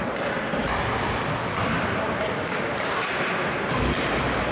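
Ice hockey game in an indoor rink: a steady wash of rink noise with indistinct voices of spectators and players.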